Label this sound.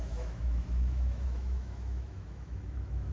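ceiling fan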